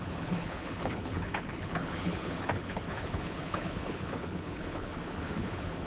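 Wind and water rushing past a Colvic Victor 34 sailing yacht under way in choppy water, with a steady low hum underneath and scattered sharp ticks and slaps.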